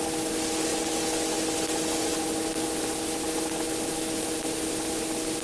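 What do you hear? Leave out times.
Cockpit noise of a Robinson helicopter in steady flight: an even drone of several steady tones from the engine and rotor over a constant rushing hiss.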